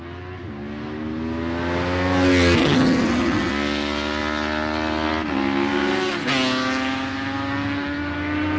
barry sheene classic 2009 ... practice ... one point stereo mic to minidisk ...
Scarborough, UK, 23 May 2009